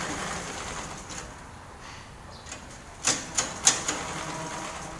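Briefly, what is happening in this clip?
Sewing machine stitching in a few short bursts of rapid clicks, stopping and starting again with pauses between.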